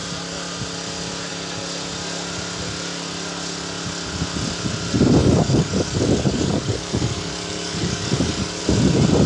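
A small engine runs steadily. About four seconds in there are louder, irregular bursts of noise, and again near the end.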